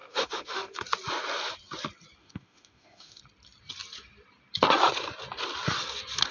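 A cardboard box being opened and its bubble-wrapped contents handled: crinkling, rustling and small scrapes and clicks. It goes nearly quiet in the middle, then turns to louder rustling about four and a half seconds in.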